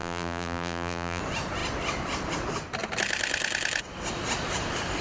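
Black woodpecker nestlings begging inside the nest hole while being fed: about two and a half seconds in, a second-long burst of rapid, buzzy high chatter, over faint repeated high ticking.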